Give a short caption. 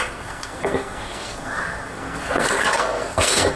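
Foil wrapper of a butter block crinkling as it is unwrapped and handled, with scattered sharp clicks and knocks of kitchen items.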